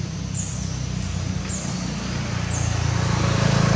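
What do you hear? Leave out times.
A motor vehicle passing.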